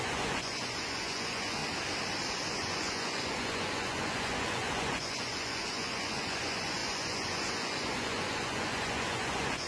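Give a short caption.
Steady rush of rain and floodwater running along a waterlogged street.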